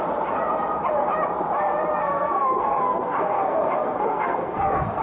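Beagles baying on a rabbit's scent trail: several long, wavering howls overlapping one another. A low bump sounds near the end.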